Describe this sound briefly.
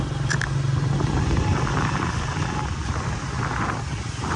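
Loud, steady rush of river water pouring through barrage gates.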